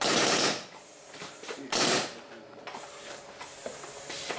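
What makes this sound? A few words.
paintball gun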